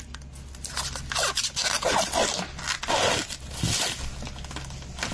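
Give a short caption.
Protective plastic film being peeled off a clear plastic box panel. Faint picking at the corner.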